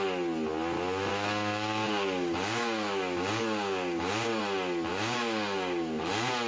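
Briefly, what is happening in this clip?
Underbone race motorcycle engine revved on its paddock stand.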